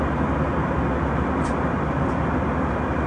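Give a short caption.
Airliner cabin noise in flight: the steady roar of engines and airflow over the fuselage, with a faint steady whine above it.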